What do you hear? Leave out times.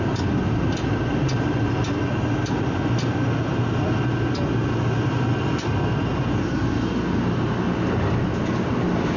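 Interior running noise of Atlanta's Plane Train, a rubber-tyred automated people mover, travelling through a tunnel: a steady rumble and low hum.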